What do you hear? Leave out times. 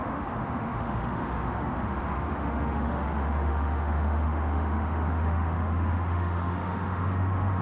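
Twin Honeywell HTF7500E turbofans of an Embraer Legacy 450 business jet at takeoff power, a steady distant roar through the takeoff roll and climb-out. Road traffic rumbles underneath.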